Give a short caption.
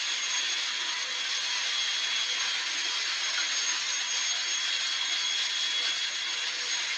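Airliner cabin noise from a seat beside the wing engine.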